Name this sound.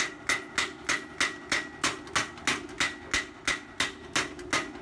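bicycle hub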